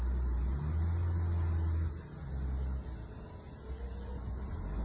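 A bus's engine running with a low rumble as the bus, rebuilt with an airliner-style nose, drives slowly past.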